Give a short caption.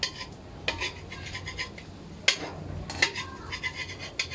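Metal slotted spatula clinking and scraping against a steel frying pan while a hotcake is turned and pressed: about a dozen sharp, irregular clinks.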